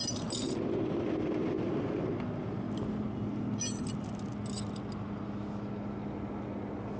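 Tow truck engine running steadily at idle, with chain and steel hooks clinking as they are handled, in two short bursts near the start and about halfway through.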